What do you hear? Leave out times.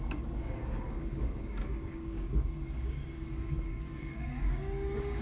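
Electric forklift truck driving with a loaded pallet, heard from inside its cab.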